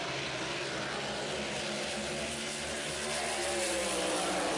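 Grand Prix hydroplane racing engines running flat out. The engine note climbs in pitch and grows louder about three seconds in as a boat passes close by.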